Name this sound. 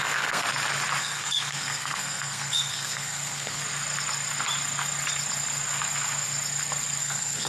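insects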